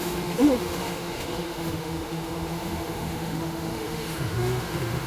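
Quadcopter drone hovering low overhead, its rotors giving a steady hum of several pitches.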